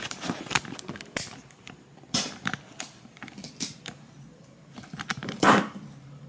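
Scattered soft clicks, taps and rustles of close handling and movement, with one louder rustle near the end.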